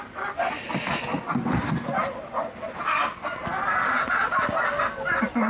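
Chickens clucking faintly, with a few soft knocks.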